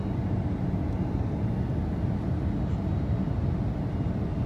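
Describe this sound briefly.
Airbus A330 cabin noise during final approach: a steady low rumble of engines and airflow heard inside the passenger cabin, with a faint high whine that drifts slightly in pitch.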